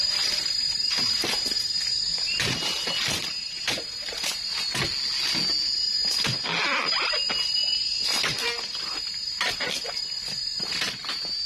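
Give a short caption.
Dodos, a flat chisel blade on a long pole, chopping into oil palm frond bases.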